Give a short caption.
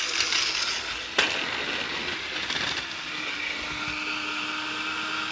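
Motors of modified Plarail toy trains whirring on plastic track, the drill liner's electric-screwdriver motor among them.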